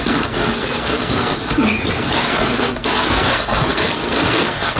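Rustling and handling noises as things are moved about, loudest in a burst a little after two and a half seconds in, with a faint short high chirp about one and a half seconds in.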